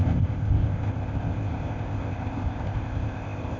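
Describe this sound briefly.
Tractor diesel engine running under load as it drives a front-mounted reaper binder through standing wheat, along with the machine's steady working noise.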